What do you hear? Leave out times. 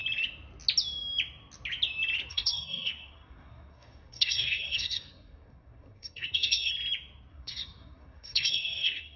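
Caged small songbirds of the kind Vietnamese keepers call sâu đầu đỏ, singing against each other in a contest.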